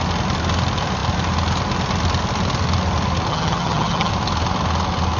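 Off-road vehicle engine idling steadily, a low, even hum.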